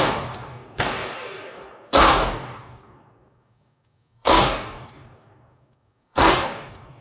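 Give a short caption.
Smith & Wesson J-frame snub-nose revolver firing.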